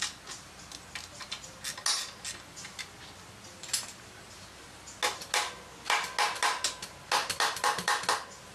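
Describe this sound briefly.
Metal hand-tool clicks and clinks as a socket wrench works the bolts of a motorcycle transmission mounting plate.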